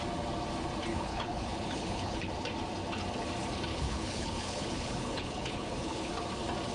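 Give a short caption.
Egg and rice frying in a carbon-steel wok over a high-flame gas burner: a steady loud sizzle.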